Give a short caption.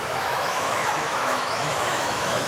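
Several 1/10-scale electric off-road RC buggies with modified-class brushless motors racing, their motors whining in high pitches that rise and fall as they accelerate and brake, with tyre noise on the hall floor. The sound carries inside a large sports hall.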